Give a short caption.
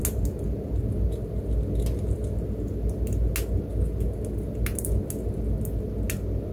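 Siberian chipmunk chewing and cracking seeds held in its forepaws.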